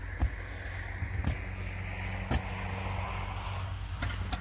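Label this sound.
knocking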